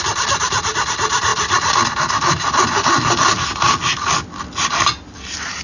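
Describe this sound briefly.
Kitchen knife sawing back and forth through a frozen Calippo ice lolly in its cardboard tube.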